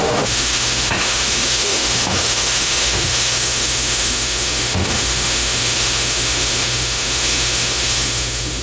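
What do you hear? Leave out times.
Handheld gas torch hissing steadily as its flame is played over stir-fried greens in a hot pan, to give them a smoky wok hei flavour, with the greens sizzling. A few sharp knocks along the way.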